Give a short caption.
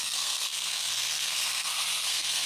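Chicken and sauce sizzling on a hot sizzler plate, a steady hiss.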